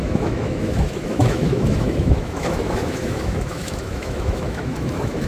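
Wind buffeting the microphone and choppy water slapping against a small boat's hull, with a few faint clicks.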